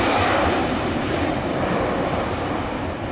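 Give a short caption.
Boeing jet airliner's engines, loud and noisy.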